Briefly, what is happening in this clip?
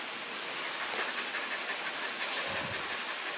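Steady, even hiss of background noise.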